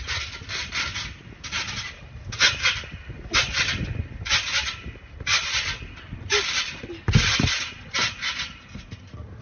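Trampoline springs and mat creaking with each bounce, about once a second. Near the end comes a heavier thump as a jumper lands on her back on the mat.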